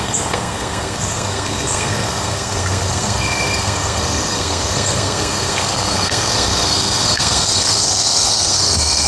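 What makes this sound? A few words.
insect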